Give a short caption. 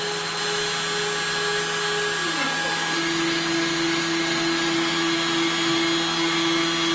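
T8 desktop CNC engraver starting its job.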